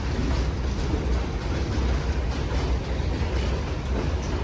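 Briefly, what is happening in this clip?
R32 subway train running past on an elevated steel track: a steady loud rumble of wheels on rail, with clickety-clack over the rail joints.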